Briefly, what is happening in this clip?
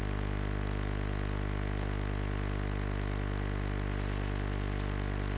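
Loud, steady buzz made of a stack of evenly spaced pitches, coming from the FPV quadcopter as it rests on the ground before take-off.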